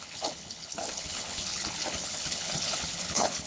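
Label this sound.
frying eggs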